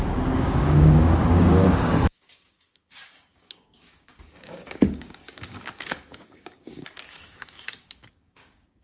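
A steady rush of outdoor noise for about two and a half seconds, cutting off abruptly. Then white paper wrapping crinkling and rustling in small clicks as cheese is unwrapped on a table, with one soft thump about four and a half seconds in.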